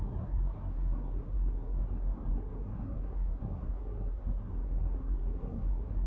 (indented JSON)
{
  "title": "Vila Franca de Xira, Portugal - tube resonance",
  "date": "2008-04-08 15:56:00",
  "description": "recorded with the microphone inside a ventilation tube while the train passes by. Recorder: M-Audio Microtrack + Canford Audio stereo preamp + hypercardioid AKG blue line mic.",
  "latitude": "38.95",
  "longitude": "-8.99",
  "timezone": "Europe/Lisbon"
}